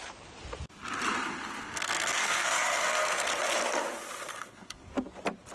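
Dry livestock feed poured out of a bucket: a steady, grainy rattle of pellets lasting about three and a half seconds, followed by a few scattered clicks.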